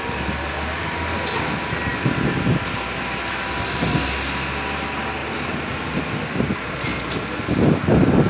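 City street noise with a heavy vehicle engine humming steadily. Louder, rougher rumbles come in around seven and a half seconds in.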